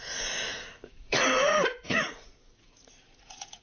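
A woman coughing and clearing her throat: a breathy cough first, then a louder, voiced throat-clear about one and a half seconds in, and a short one just after.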